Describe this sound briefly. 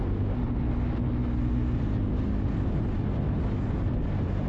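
KTM Duke 390's single-cylinder engine running under way, pulling the bike up to highway speed, with wind rush over the microphone.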